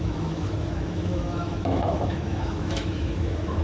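Wok of melting sugar on a gas burner at full flame, with a steady low hum; about two seconds in, the metal wok gives one sharp knock with a short ring as it is shaken on the stove, followed by a couple of faint ticks.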